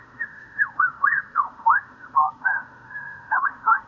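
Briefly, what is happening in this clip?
A man's single-sideband voice received on the 40-metre amateur band through a Yaesu FTdx5000MP transceiver with its DSP width narrowed to 1.1 kHz to shut out a neighbouring station 2 kHz away: thin, tinny speech squeezed into a narrow band, still understandable, over a steady low hum.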